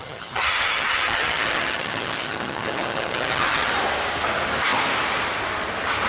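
Ice hockey play on the rink: skates scraping the ice and sticks working the puck, a steady scraping hiss that starts suddenly about half a second in as play begins from a faceoff.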